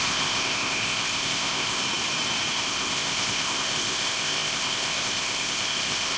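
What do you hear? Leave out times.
English Electric Lightning's twin Rolls-Royce Avon turbojets running steadily on a ground run: a loud, even rush with a high-pitched two-tone whine.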